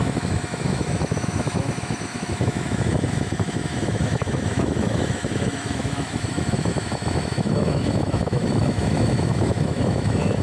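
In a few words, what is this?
machinery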